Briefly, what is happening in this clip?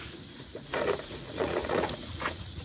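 Lumber being handled and worked by hand on a table saw's steel top: irregular light knocks, taps and scrapes of wood.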